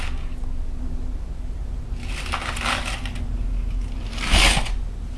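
Coins sliding and clattering inside a clear coin bank jar as it is tipped back and forth, in a few separate rattles. A sharper, louder clunk of coins comes about four and a half seconds in, as the jar is set back upright.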